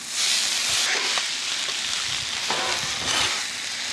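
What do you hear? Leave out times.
Food sizzling on a hot Blackstone griddle as salt fish, brewis and onions are tossed together with two metal spatulas.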